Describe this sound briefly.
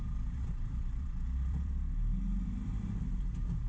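Truck driving on the road: a steady engine drone with road noise, the engine note rising and falling a few times.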